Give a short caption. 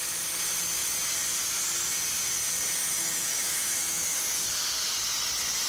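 Angle grinder with a 3M Roloc abrasive disc engine-turning an aluminum sheet.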